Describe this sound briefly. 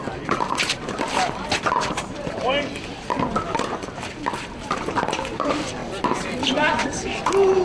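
Pickleball rallies: repeated sharp pops of paddles hitting the plastic ball, here and on neighbouring courts, over background voices talking.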